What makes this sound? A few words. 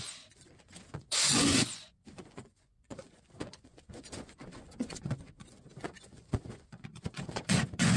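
metalworking tool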